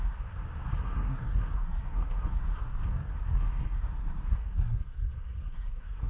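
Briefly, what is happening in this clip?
Inside a moving car: a steady low rumble of engine and tyres on the road while driving through city traffic.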